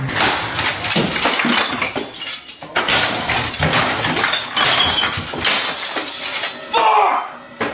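Glass bottles and other objects being smashed with a stick: repeated crashes about once a second, with glass shattering and clinking.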